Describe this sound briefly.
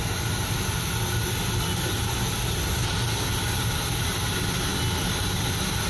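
Steady hum and whir of a Haas UMC five-axis CNC machining centre running a spindle-probe touch-off cycle, with a strong low rumble.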